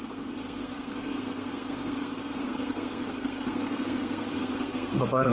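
A steady low hum of background noise with no clear events, and a short spoken word near the end.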